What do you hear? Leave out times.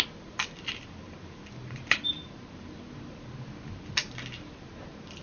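Crab leg shells cracking and snapping as they are broken open and the meat is picked out by hand: irregular sharp snaps and clicks, close to the microphone.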